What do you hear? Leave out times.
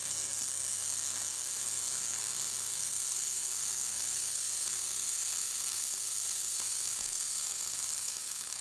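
MIG welding arc on aluminium, running 1.2 mm ER5356 (AlMg5) wire under pure argon at about 200 A and 20 V, laying a fill pass in a ground-out crack repair.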